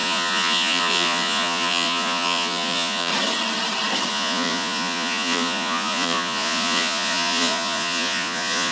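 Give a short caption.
Steam locomotive 60103 Flying Scotsman (LNER Class A3 Pacific) passing slowly at close range with a steady hiss of steam.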